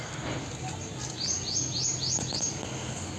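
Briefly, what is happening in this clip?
A small bird singing two short phrases, each a quick run of about five high, rising notes.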